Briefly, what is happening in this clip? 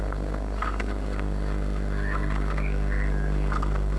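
Steady electrical hum of a nest-box camera, with faint short bird chirps from outside and scattered light taps.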